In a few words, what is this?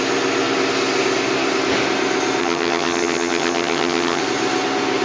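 motor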